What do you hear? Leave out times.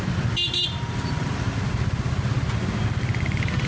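Steady low rumble of engines and road noise while riding through dense city traffic of motorbikes, scooters and cars.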